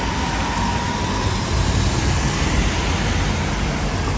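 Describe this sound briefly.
Street traffic at a crossing.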